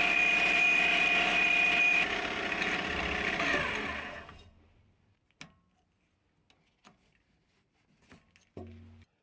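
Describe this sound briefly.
Mini lathe running with a steady whine while a boring bar cuts inside a part in the chuck.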